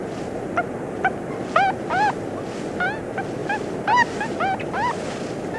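Newborn yellow-bellied marmot pups squeaking in the nest: about a dozen short, high peeps, each rising and falling in pitch, coming in loose clusters over a faint hiss.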